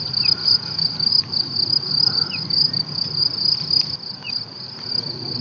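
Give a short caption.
Meadow insects stridulating.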